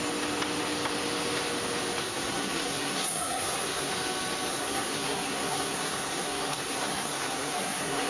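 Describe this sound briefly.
Envelope folding and gluing machine running steadily: a dense, even mechanical clatter of rollers and drums with a steady hum, broken by brief hissing a few times.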